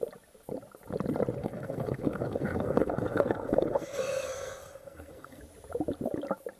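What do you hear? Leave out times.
Scuba diver breathing through a regulator underwater.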